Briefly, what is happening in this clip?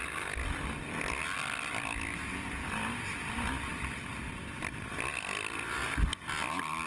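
Motocross dirt bike engine heard from on board, revving up and down as it rides a rough dirt track, with sharp knocks and low thumps as the bike hits bumps.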